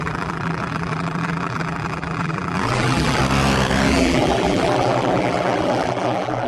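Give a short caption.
Junior dragster engine idling steadily.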